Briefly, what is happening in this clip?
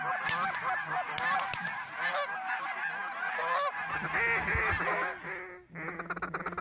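A large flock of geese calling, many honks overlapping.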